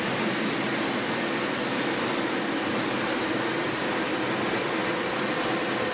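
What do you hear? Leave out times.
Black-bean optical color sorter line running: a steady, loud mechanical din with constant hum tones under a dense hiss, as beans stream down its sheet-metal chutes.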